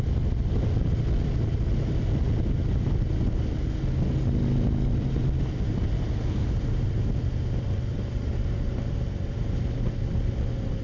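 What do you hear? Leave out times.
Touring motorcycle's engine running steadily at highway cruising speed, a low drone mixed with rushing air noise.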